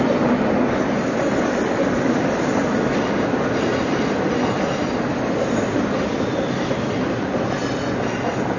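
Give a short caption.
An electric locomotive-hauled passenger train rolls across a bridge.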